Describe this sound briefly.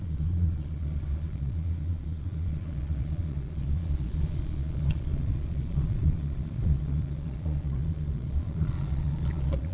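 Low, steady rumble of road and engine noise inside a slowly moving car's cabin.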